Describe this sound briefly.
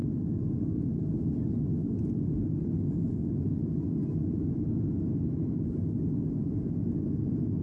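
Boeing 737 jet engines at takeoff thrust heard inside the cabin during the takeoff roll and climb-out: a loud, steady low rumble with no break.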